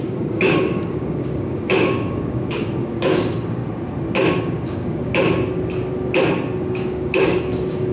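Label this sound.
solenoid valve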